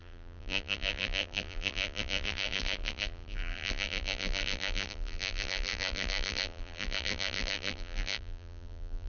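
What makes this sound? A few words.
hand saw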